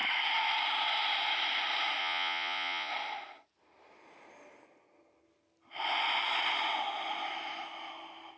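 A woman's long, audible yoga breaths: two drawn-out breaths of about three seconds each, with a softer breath between them.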